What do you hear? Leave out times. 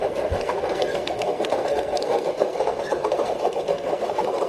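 Radio-controlled scale construction machinery running: a steady whine of several tones from a model tracked loader's drive motors and hydraulics.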